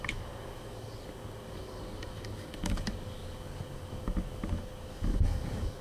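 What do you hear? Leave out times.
Scattered light clicks and taps.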